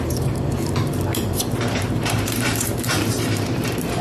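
Small clicks, taps and rustles of a cured resin coaster being handled and peeled off its silicone mold insert, with one sharper click a little over a second in. A steady low hum runs underneath.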